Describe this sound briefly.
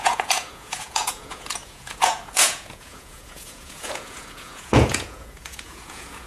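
KGP-9 submachine gun's steel receiver cover and parts being handled and fitted back in place.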